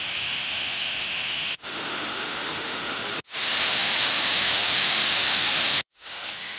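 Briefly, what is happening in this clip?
Stream water rushing over a concrete weir, a steady hiss.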